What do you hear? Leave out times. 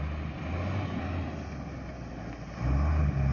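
Dodge stake-bed truck's engine running under load as the truck drives through deep mud, getting louder as it comes close.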